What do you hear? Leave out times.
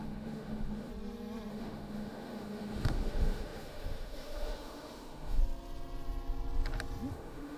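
DJI Mini 3 Pro quadcopter's propellers buzzing in flight, the pitch rising and falling as the drone changes speed, over a low rumble, with a few sharp clicks.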